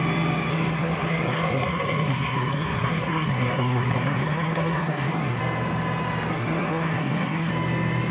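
A vehicle's engine running steadily, heard from inside its cab: a continuous low drone with a faint steady whine above it.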